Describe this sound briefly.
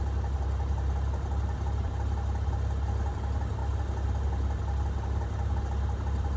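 Steady low engine drone heard from inside a small aircraft's cockpit, unchanging throughout, with a thin steady whine over it.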